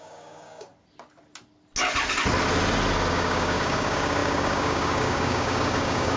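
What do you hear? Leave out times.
Suzuki DL650 V-Strom's V-twin engine being started after its oil change: a few clicks.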